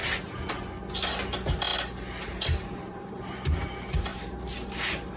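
Hands kneading pie-crust dough on a floured pastry mat on a kitchen counter: a few soft, scattered thumps and rubs as the dough is pressed and turned.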